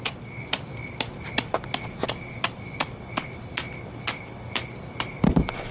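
A series of sharp taps or clicks at an uneven pace of roughly two a second, over a faint steady high-pitched hum. A heavier low thump comes near the end.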